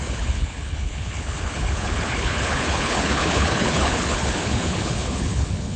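Outdoor rushing noise with a low rumble from wind on the microphone. A vehicle's tyre noise swells about two seconds in and fades toward the end as it passes.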